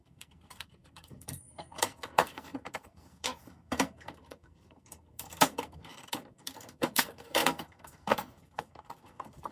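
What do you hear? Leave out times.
Irregular clusters of small plastic clicks and snaps as the clipped plastic frame around a 30-inch Apple Cinema Display's LCD panel is worked loose by hand.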